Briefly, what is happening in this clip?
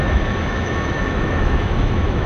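Jet engines of a UPS Airbus A300 freighter taxiing: a steady, loud rumble with a continuous high turbine whine.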